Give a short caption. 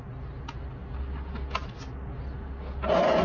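Handling of a humidifier's plastic base and bottom cover: scattered short clicks and knocks as a wire plug is pushed back into its socket and the cover is fitted.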